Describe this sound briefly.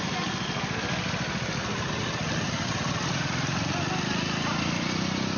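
Onlookers' voices over the engines of passing motorcycles and scooters.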